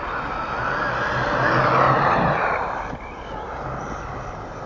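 WLtoys A929 RC buggy's electric motor and drivetrain whining as it drives across snow, swelling to a peak about two seconds in and fading away by about three seconds.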